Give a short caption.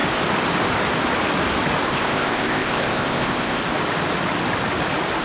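Small rocky waterfall splashing and cascading over stones: a steady, even hiss of falling water, bright rather than deep, with no change throughout.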